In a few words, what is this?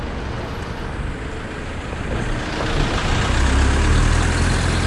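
traffic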